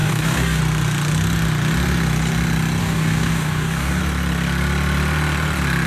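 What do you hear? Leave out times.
KXD 125 cc ATV's single-cylinder four-stroke engine running steadily as the quad climbs a dusty forest trail, slowly fading as it pulls away.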